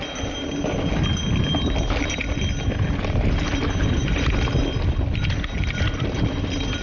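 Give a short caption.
Mountain bike riding down a rocky dirt trail: tyres crunching over dirt and stones while the bike rattles and clatters over bumps. There are many short knocks throughout, over a steady rumble.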